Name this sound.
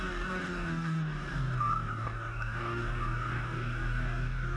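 race car engine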